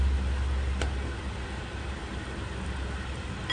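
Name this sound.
cooking pot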